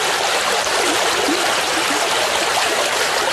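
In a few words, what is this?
stream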